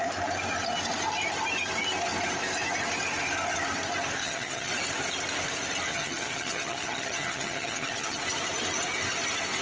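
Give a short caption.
Tractor-driven wheat thresher running steadily under load as wheat is fed into it: a continuous loud mechanical din of the threshing drum and the tractor engine, with a rattle.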